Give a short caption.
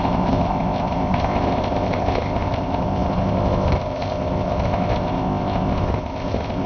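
ATV engine running steadily under load while its front plow blade pushes through deep snow.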